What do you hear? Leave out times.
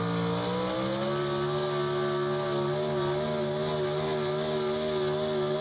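Pro stock 4x4 pulling truck's engine, in a 1960s Ford pickup, at full throttle pulling the sled.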